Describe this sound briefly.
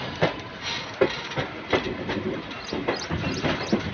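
Passenger train coaches running at speed.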